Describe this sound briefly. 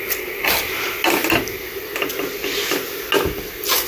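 Footsteps on a weathered wooden plank walkway.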